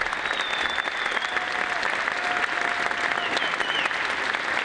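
An audience applauding, many hands clapping steadily and loudly.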